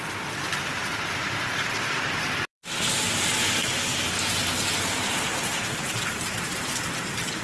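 Heavy rain pouring steadily, a dense hiss, with vehicles passing on the flooded road. The sound breaks off completely for an instant nearly two and a half seconds in.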